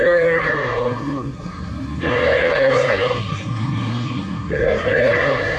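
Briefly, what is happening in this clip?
Long-horned cattle mooing in a herd: three long, drawn-out moos one after another, the last the longest, over a steady low background of the herd.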